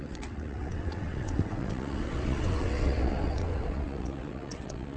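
A road vehicle passing close by on a city street, its engine rumble and tyre noise swelling to a peak about three seconds in and then fading, over steady traffic noise.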